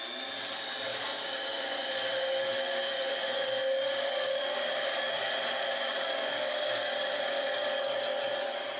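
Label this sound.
metal lathe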